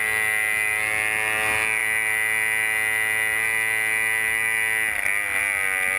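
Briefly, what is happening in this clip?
Racing runabout's outboard engine running flat out, its pitch holding mostly steady with slight wavers.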